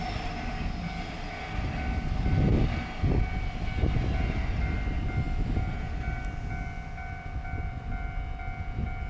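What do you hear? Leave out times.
Electric multiple-unit commuter train passing over a level crossing.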